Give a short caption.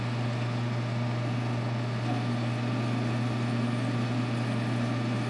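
Metal lathe running at a steady speed with a steady low hum while its tool turns a taper on an O1 tool-steel shaft.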